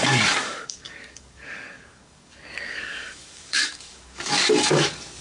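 Cutters trimming the excess off a steel-wire control rod: handling clatter, then a single sharp snap about three and a half seconds in as the wire is cut through.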